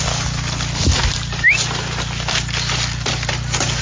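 Dry banana leaves and leaf litter crackling and rustling as the plants are handled and walked through, in scattered short clicks, with a dull thud about a second in. A short rising bird chirp comes just after the thud.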